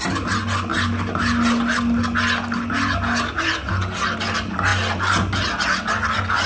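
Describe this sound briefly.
A metal spoon stirring Turkish coffee in a stainless steel cezve, with quick scraping strokes against the metal pot.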